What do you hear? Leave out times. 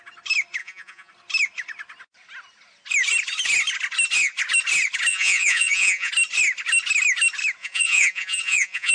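Grey francolin calling.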